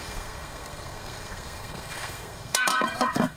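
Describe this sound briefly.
Outdoor pot cooking over a small stove: a steady hiss with scattered small clicks as vegetables are laid into the aluminium pot.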